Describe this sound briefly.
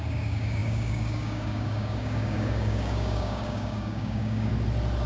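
Heavy truck's diesel engine running steadily, its note holding fairly level with small rises and falls.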